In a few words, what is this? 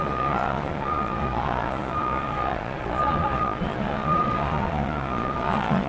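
reversing alarm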